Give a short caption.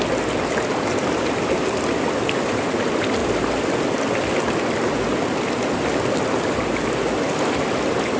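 Fast-flowing river running over rocks: a steady rush of water, with small splashes ticking through it.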